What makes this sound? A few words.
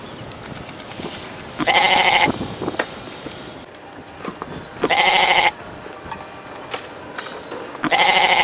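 goat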